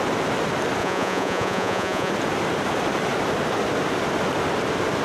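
Steady rushing of a mountain river's rapids, an even wash of water noise with no breaks.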